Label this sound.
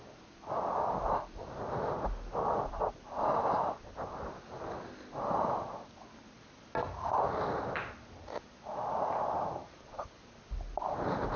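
breathing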